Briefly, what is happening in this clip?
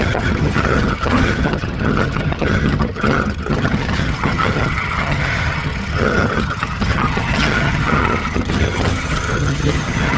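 Mountain bike descending a dusty, rocky downhill trail: a continuous rumble and rattle of tyres and bike over dirt and rock, with scattered sharp knocks from impacts.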